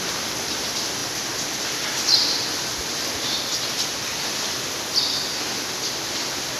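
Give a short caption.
Heavy rain falling steadily, an even hiss.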